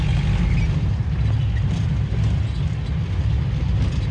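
Jeepney under way, heard from inside its passenger cabin: a loud, steady low engine and road rumble.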